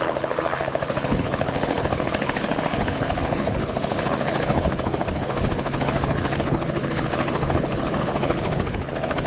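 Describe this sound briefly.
Robinson R44 Raven I helicopter's six-cylinder Lycoming O-540 piston engine and two-blade main rotor running as it comes in to land, hovers low and settles onto its skids.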